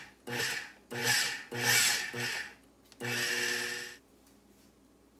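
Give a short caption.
KitchenAid food processor pulsed in short bursts, its motor humming as the blade chops banana and dry powders into a crumbly mix. There are about six quick pulses.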